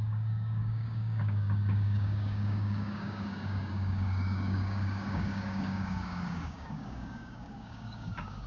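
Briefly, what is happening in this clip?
Cat 950H wheel loader's diesel engine revving up and down as it pushes and lifts snow.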